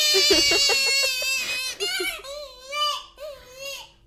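A man's voice imitating a baby crying: a loud, high, wavering wail for about two seconds, then shorter rising-and-falling whimpering cries that grow fainter.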